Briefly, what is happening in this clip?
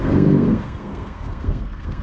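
Wind buffeting the microphone over sea water washing against a small outrigger fishing boat.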